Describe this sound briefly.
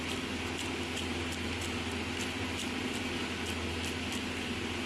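Steady low hum with faint, irregular small wet clicks as raw chicken mince is squeezed and pressed onto a seekh skewer by hand.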